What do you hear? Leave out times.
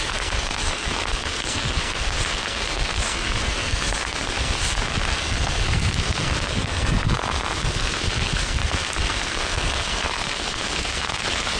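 Steady heavy monsoon rain, a dense hiss of countless separate drop hits.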